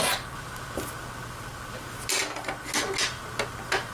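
Sharp clicks and clacks of a ceiling fan blade, its metal blade arm and screws being handled and fitted together: one clack near the start, then a quick run of about six from about two seconds in.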